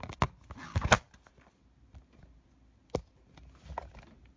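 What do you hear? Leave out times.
Handling noise from a phone camera being moved and set up above a desk.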